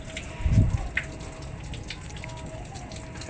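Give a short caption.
Chicken wings frying in oil and juices in a wok, with a steady sizzle and crackle.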